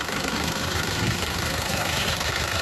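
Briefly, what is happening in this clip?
Isuzu 4BJ1-T 2.8-litre direct-injection turbo-diesel idling steadily, heard under the open hood.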